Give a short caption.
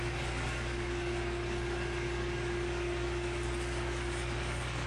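John Deere S660 combine running at a standstill, heard up close: an even, loud machine drone with a steady whine on top and no change in speed.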